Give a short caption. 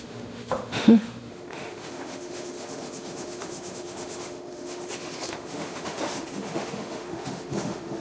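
Knife slicing and scraping through raw beef sirloin on a cutting board, trimming away the fat: irregular rubbing and scraping with a few sharp knocks.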